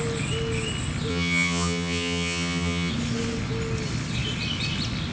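Black kitten giving one short, falling meow about one and a half seconds in. A faint series of short tones repeats evenly through the first four seconds.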